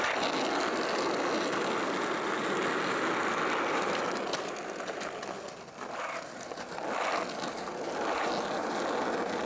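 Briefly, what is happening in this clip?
Skateboard wheels rolling loudly over rough pavement, with scattered sharp knocks of the board against the ground and curb.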